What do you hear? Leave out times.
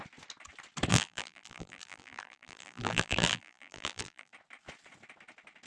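Hand tools clanking, clicking and scraping on metal while a car's front suspension is taken apart.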